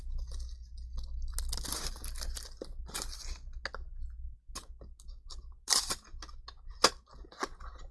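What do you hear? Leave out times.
Clear plastic shrink wrap being torn and peeled off a small cardboard box, crinkling in uneven bursts, with sharp clicks and taps from the box being handled.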